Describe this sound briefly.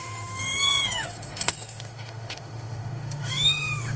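Very young kittens mewing: repeated short, high-pitched mews that rise and fall, some overlapping.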